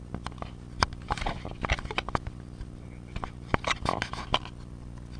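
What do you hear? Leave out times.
Handling and movement noise in a small aluminum fishing boat.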